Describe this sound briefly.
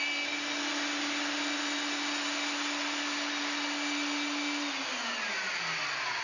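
Magnetic drill (BDS MAB 485SB) running at high speed with an annular cutter boring through metal plate, a steady motor whine.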